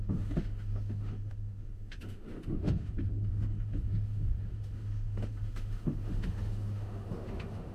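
Station machinery of a Poma detachable gondola running: a steady low hum from the drive and the tyre conveyors that move the cabins, with a few clunks and rattles as cabins roll through the station. The hum softens near the end.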